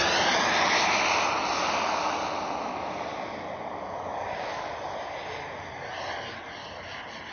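Model airplane flying past low: its engine note drops in pitch as it goes by, loudest at the start and fading steadily as it flies off.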